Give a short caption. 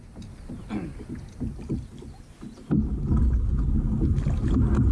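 Nucanoe Frontier 12 kayak hull rumbling, scraping and knocking close to the camera as it is boarded and pushed off.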